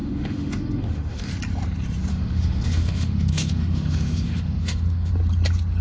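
Car engine idling, heard inside the cabin as a steady low hum, with a few faint clicks and scrapes as a plastic straw is handled.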